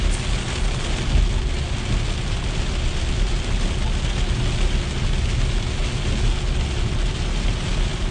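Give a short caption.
Heavy rain falling on a car's windshield and roof, heard from inside the cabin over a steady low rumble of tyres on the flooded road. The sound is an even, unbroken wash with no single loud event.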